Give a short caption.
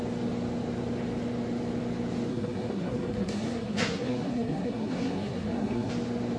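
Saltwater aquarium pump running with a steady low hum at a few fixed pitches. Occasional faint clicks sound over it.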